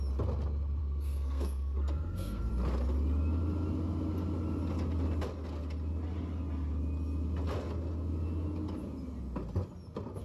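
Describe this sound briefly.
Automated side-loader garbage truck collecting trash carts.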